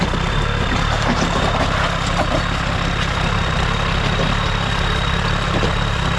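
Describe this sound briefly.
Cummins diesel engine of an off-road truck running steadily at low revs. A thin high whine above it slowly rises in pitch throughout.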